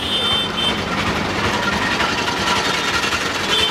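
Street traffic noise: a steady din of vehicle engines, with a brief high tone near the start and again near the end.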